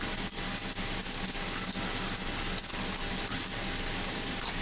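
Rice being mixed with curry by hand on a plate: soft wet squishes and scattered small clicks from the fingers in the food, over a steady low room hum.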